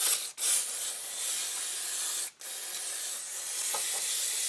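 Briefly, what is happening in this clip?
Aerosol can of brake cleaner spraying in long hissing bursts onto a drum brake's metal backing plate to wash off grease and brake dust.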